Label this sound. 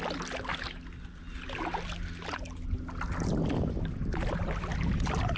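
kayak paddle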